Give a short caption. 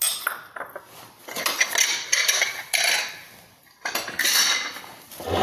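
Dinner plates clinking and rattling against each other as they are handled and unpacked, in several separate bursts.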